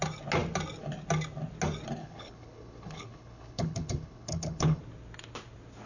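Wire whisk beating a creamy roux in a stainless steel saucepan, its wires clicking against the pot's sides several times a second. The whisking pauses about two and a half seconds in, comes back in a short run of clicks about three and a half seconds in, and stops about five and a half seconds in.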